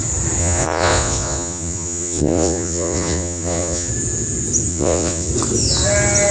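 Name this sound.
cat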